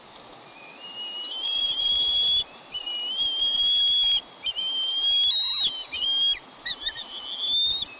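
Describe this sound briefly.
Bald eaglets giving high, thin whistled begging calls for the adult's food.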